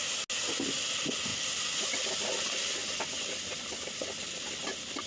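Chopped onions, tomatoes and spices sizzling in oil in an aluminium pressure cooker, with a wooden spatula stirring and scraping the pan in short clicks.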